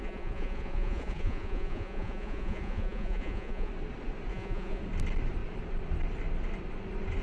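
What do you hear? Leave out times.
Ride noise inside a moving Ikarus 412 trolleybus: the electric drive's hum and whine shift in pitch with speed over a steady road rumble, with scattered rattles from the body and fittings.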